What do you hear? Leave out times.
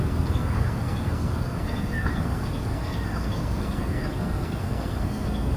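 Birds calling.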